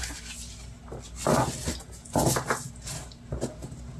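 A deck of tarot cards being shuffled by hand: a soft papery rustle, with two louder shuffles of the cards about one and a half and two and a half seconds in.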